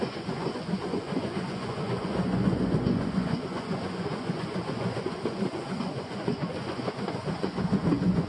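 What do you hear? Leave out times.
Steam locomotive C11 325, a Class C11 tank engine, working under steam with its train on the adjacent track: a steady, dense clatter of wheels on rail mixed with exhaust, heard from a car running alongside.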